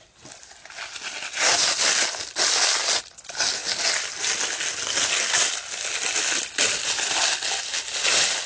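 Packing wrap crinkling and rustling as it is pulled off an item by hand, in irregular bursts starting about one and a half seconds in, with one sharp snap near the middle.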